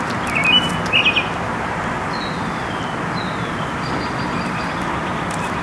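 Birds chirping a few times outdoors: a short cluster of chirps about half a second in, then a couple of thin falling whistles a little later, over a steady background hiss.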